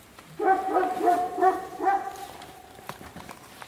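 A small animal's high-pitched calls: a quick run of short, arching notes, about four a second, starting about half a second in and lasting about a second and a half, followed by faint light clicks.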